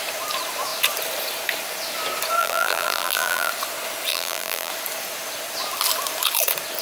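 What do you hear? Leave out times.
Close-miked chewing and crunching of crisp fried food.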